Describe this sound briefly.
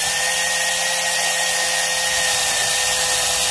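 A few small handling clicks.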